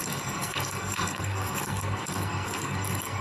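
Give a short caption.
A spoon stirring chicken and vegetables through a thick marinade in a glass bowl.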